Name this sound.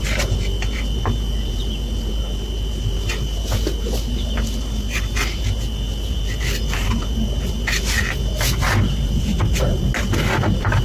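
knife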